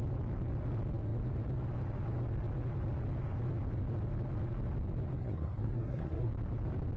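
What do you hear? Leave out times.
A steady, loud low rumble with no distinct events.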